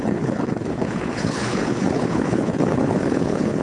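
Hurricane wind blowing in a steady, dense rush and buffeting the microphone, with a brief brighter hiss about one and a half seconds in.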